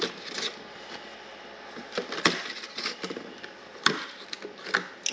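Plastic flip-top lids of spice shaker jars being snapped open and the jars handled on a wooden cutting board: a series of sharp clicks and knocks, the loudest about two and a half seconds in.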